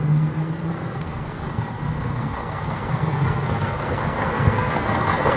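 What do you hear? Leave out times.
Diesel railcars running in a station: a Stadler Regio-Shuttle RS1 diesel multiple unit's engine running and building up as it pulls away.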